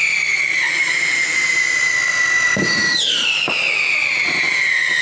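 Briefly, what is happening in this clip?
Whistling fireworks.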